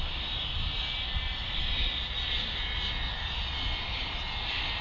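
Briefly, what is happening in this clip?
Radio-controlled model jets flying past, a steady high whine that swells and fades as they pass, over wind rumbling on the microphone.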